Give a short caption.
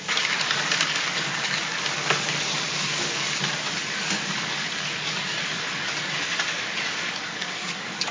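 HO-scale model train running on the layout's track.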